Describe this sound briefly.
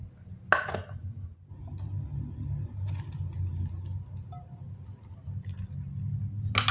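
A few knife strikes chopping red chilies on a wooden cutting board.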